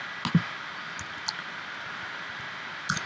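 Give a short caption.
Irregular clicks and taps from a computer keyboard and mouse while code is being edited, about a dozen separate sharp clicks at uneven spacing.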